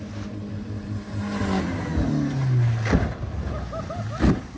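Ford Ranger pickup's engine running hard, its pitch rising and then falling away about two seconds in, followed by two heavy crashes as the truck hits the ground, about three and four and a half seconds in.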